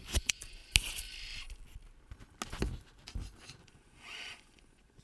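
Mechanism of a Panasonic SJ-MJ78 portable MiniDisc player, running with its lid off and a disc in: a run of small clicks with two short whirs as it tries to seek. The owner takes it to be still not seeking properly.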